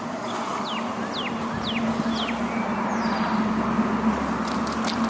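A bird's short chirps, four quick ones in a row each falling in pitch, over a steady low hum and hiss.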